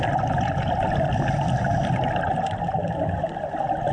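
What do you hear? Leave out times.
Scuba regulator breathing heard underwater.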